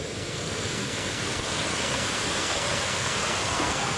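Small waterfall pouring into a rock-walled pool, a steady rushing noise. Near the end a person plunges into the pool with a splash.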